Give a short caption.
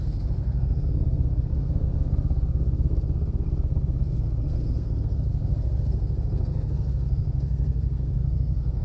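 Yamaha MT-07's 689 cc parallel-twin running at low revs through an aftermarket muffler with a nearly 4-inch outlet, giving a steady deep rumble.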